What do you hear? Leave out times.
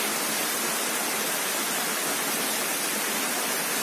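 Steady rushing of water pouring over a small rocky cascade into a shallow stream.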